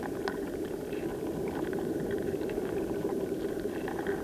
Periwinkles and other creatures making delicate, quiet sounds in this rockpool, the roar of the ocean can be heard in the background. About 90 seconds in you hear a helicopter fly over. Not even the creatures in the rock pool are immune to the dense air traffic of the Royal National Park.
Two JrF hydrophones (d-series) into a Tascam DR-680.
24 September, 17:00